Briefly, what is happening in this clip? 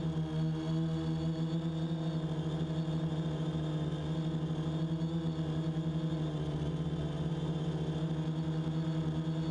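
Drone's motors and propellers humming steadily while it hovers, one strong low drone with a stack of higher whining overtones.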